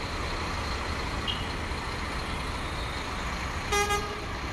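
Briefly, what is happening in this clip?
Diesel bus engines running with a heavy low rumble as buses move through a bus terminal.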